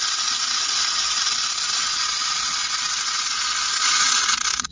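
Small beads scraping across a tabletop and rattling into a clear plastic cup as it is scooped through them, a dense steady hiss of many tiny pellets, loudest near the end. It breaks off just before the end with a short knock.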